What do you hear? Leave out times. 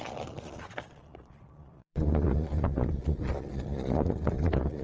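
Longboard wheels rolling over rough asphalt.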